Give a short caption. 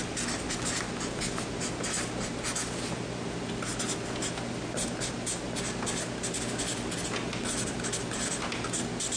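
Felt-tip permanent marker writing block capital letters on graph paper: a faint, continuous run of short strokes and scrapes as each letter is drawn, over a faint steady low hum.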